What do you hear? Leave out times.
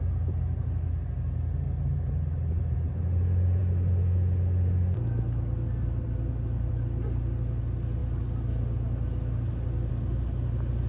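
Motorboat engine running under way with a loud, steady low rumble and the rush of water along the hull.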